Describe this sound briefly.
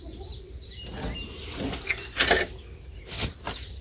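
A hooked Israeli carp thrashing at the water's surface on a pole-fishing line, splashing in several irregular bursts.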